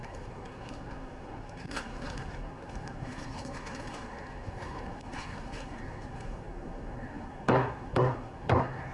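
Aluminium foil being peeled off a chilled sesame roll, a faint soft rustle. Near the end come five sharp knocks on a wooden chopping board, about two a second.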